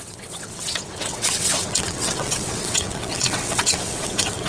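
Close-up chewing of mac and cheese and fried chicken, with sharp mouth clicks about every half second, over a steady low rumble inside a car cabin.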